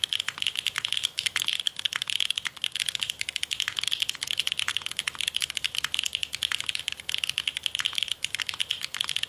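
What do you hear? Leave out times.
Typing on a SingaKBD Unikorn R2.2 custom 60% mechanical keyboard with lubed PrimeKB Alpaca linear switches on 70 g springs, a carbon fibre plate and GMK keycaps.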